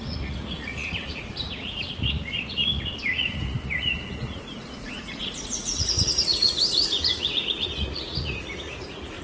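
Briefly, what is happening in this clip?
Birds singing.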